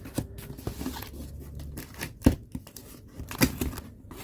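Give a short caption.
Scissors cutting and snipping through packing tape on a cardboard shipping box, with tape tearing and cardboard flaps being handled and pulled open. Irregular sharp snips and clicks mixed with rustling.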